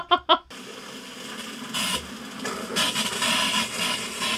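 Compressed air forcing leftover water out of PEX water lines through a flush valve, a steady hiss and spray into a plastic bucket that grows louder about two and three seconds in. A short burst of laughter opens it.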